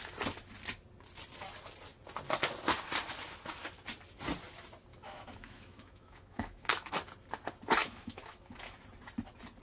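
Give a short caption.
Trading-card packaging crinkling and tearing.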